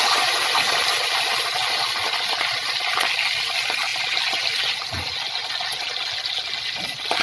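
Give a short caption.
Chicken pieces frying in hot oil in a wok.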